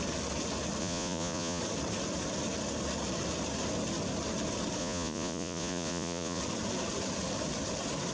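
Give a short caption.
Steady rush and splash of a fountain: a water jet spouting from a bronze crocodile into the stone basin, with a low rumble underneath.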